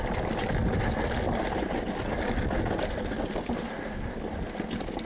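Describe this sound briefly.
Mountain bike riding down loose, rocky dirt singletrack.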